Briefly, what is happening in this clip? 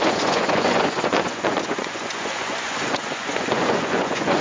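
Rain spattering on a surface close to the microphone.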